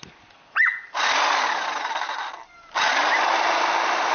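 Black & Decker Hedge Hog electric hedge trimmer switched on in two runs: a short run of about a second and a half, a brief stop, then a longer run that starts to slow near the end. A dog barks once just before the first run.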